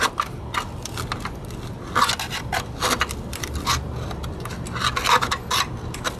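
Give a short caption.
A thin steel rod scraping and clinking against the sheet-metal shell of a scooter muffler as it pries at the cut seam: irregular metallic scrapes and sharp clicks.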